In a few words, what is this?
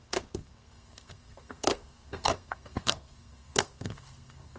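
slime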